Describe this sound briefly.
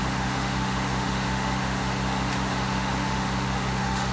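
An engine idling steadily, its even running note unchanged throughout.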